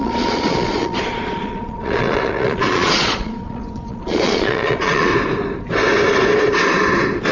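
A man breathing heavily in and out, a breath every second or two, the breaths getting louder toward the end. A faint steady tone runs under the first half.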